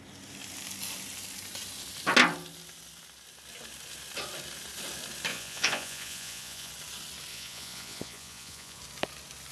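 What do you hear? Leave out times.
Meat sizzling on a barbecue grill over an open flame, a steady hiss with scattered small pops and clicks.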